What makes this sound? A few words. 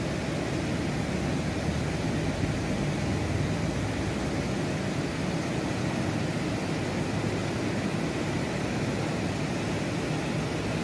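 car wash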